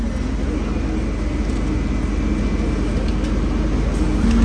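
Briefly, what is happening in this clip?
Indistinct voices of firefighters talking over a steady low rumble.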